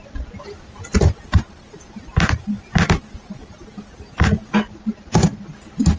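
Scattered computer mouse and keyboard clicks, a dozen or so single sharp clicks at uneven intervals.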